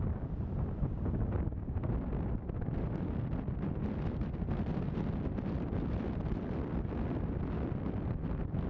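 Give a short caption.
Steady wind buffeting the microphone over the road noise of a car driving on a highway.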